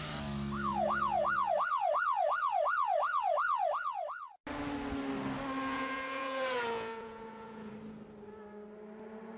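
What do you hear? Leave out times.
Vehicle engine sounds. First an engine's pitch rises.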